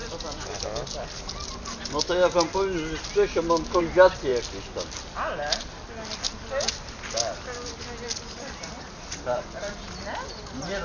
Poznan, at Rusalka lake - lake beach from the other bank
the beach was crowded this day. plenty of people talking, playing games, kids running about, dogs barking. the intense voice of the crowd was to be heard on the other bank of the lake as well. highly reverberated, muted yet a interesting sound texture. conversations of strollers and hyped birds in the park behind me.